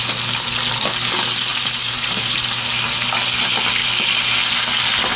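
Salmon head pieces sizzling and crackling in hot oil in a frying pan, with a wooden spatula pushing and scraping them around. A sharp click about half a second in.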